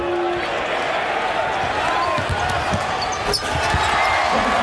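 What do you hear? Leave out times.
A basketball being dribbled on a hardwood court.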